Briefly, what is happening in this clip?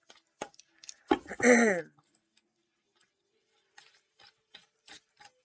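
Deck of oracle cards being shuffled by hand: scattered light clicks and flicks of the cards.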